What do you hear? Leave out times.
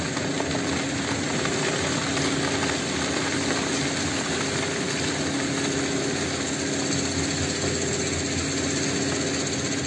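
Heavy quarry machinery running steadily with a humming drone.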